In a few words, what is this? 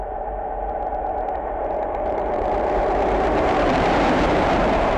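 freight train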